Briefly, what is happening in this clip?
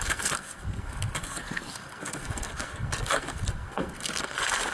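Cardboard packaging being handled and pulled apart: scattered scrapes, rustles and knocks as a cardboard insert and its tape are worked off a Nerf blaster.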